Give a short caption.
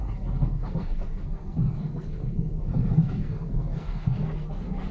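Suzuki Jimny driving slowly along a rutted forest dirt track, heard from its roof.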